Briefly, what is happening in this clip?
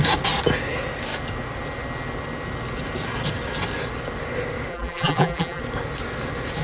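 Chef's knife slicing raw beef on a wooden cutting board.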